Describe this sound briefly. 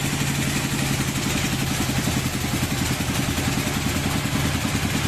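Band sawmill running steadily under power, its motor droning while the band blade cuts a slab from a log.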